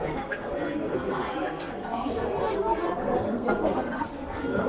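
Chatter of many people talking at once, a continuous hubbub of overlapping voices with no single voice standing out.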